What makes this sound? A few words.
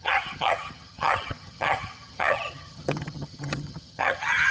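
dog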